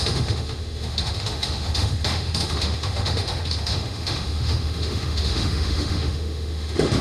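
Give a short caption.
Autocar ACX garbage truck's natural-gas engine idling while its McNeilus ZR hydraulic side arm lifts a wheeled cart, tips it into the hopper and lowers it, with several sharp metal clanks as the cart is banged against the stops to empty it.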